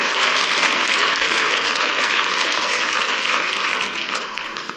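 A church congregation applauding with many hands, dying away near the end.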